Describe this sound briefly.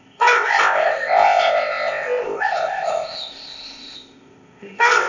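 A Weimaraner 'talking': drawn-out howling, whining calls that waver up and down in pitch, the sound of the dog demanding its ball.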